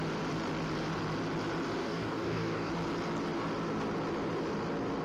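A pack of dirt-track racing kart engines running hard together as the karts lap the clay oval. It is a loud, steady drone of many overlapping engine notes.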